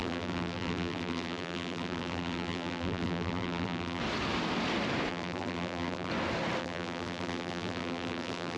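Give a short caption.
Steady rush of sea surf mixed with wind, an even noise that swells gently without pause.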